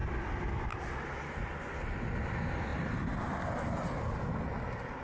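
Wind rumbling on the microphone over the sound of a car driving away along the road, with a short click about half a second in.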